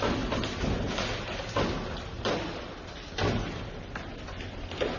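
An enclosed ship's lifeboat being struck and crushed against a steel cargo-crane structure: a series of irregular heavy bangs and thuds, about one a second.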